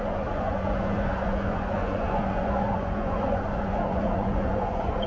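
Jabodetabek LRT train running along an elevated track, heard from inside the front car: a steady rumble of wheels on rail with a constant low hum.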